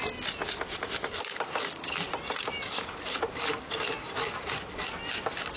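A blade scraping scales off a whole Caspian white fish in quick repeated strokes, several a second, with scales flicking onto the metal tray.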